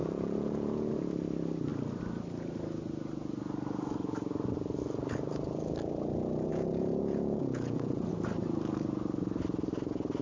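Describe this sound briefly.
An engine droning steadily.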